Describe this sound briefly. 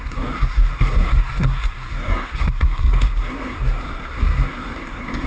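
KTM enduro motorcycle engine running under changing throttle as the bike is ridden over a muddy trail.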